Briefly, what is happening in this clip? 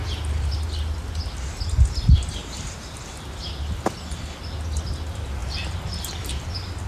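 Outdoor ambience: small birds chirping on and off over a low steady rumble.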